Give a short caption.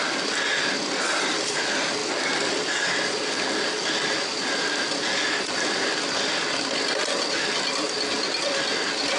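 Road bicycle ridden slowly up a steep climb.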